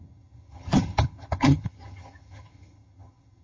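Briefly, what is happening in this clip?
Axe blows on a log standing on a tree-stump chopping block, failing to split it.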